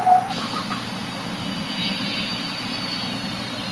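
Steady low rumbling background noise with a faint high whine that slowly falls in pitch in the second half, like a distant engine or a fan running. A brief steady hum sounds during the first half second.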